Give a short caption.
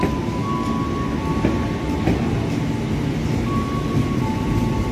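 Passenger coaches of a departing express train rolling along the platform track, a steady rumble with wheels clicking over rail joints now and then.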